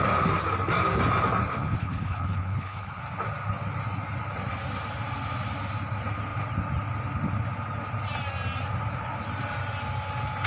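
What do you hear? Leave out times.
Hydraulic excavator's diesel engine running under load with a steady hydraulic whine while it loads soil into a dump truck.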